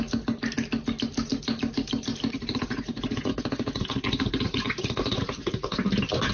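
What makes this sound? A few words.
pouring liquid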